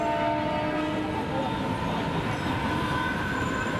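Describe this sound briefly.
Mumbai suburban EMU local train running past, a loud steady rush of wheels on rail with several whining tones held over it.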